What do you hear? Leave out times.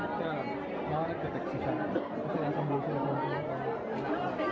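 Crowd chatter: many voices talking over one another, continuous throughout, with no single voice standing out.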